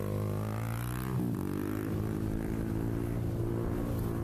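Motorcycle engine revving under way with wind noise. Its pitch climbs, drops about a second in, then holds steady.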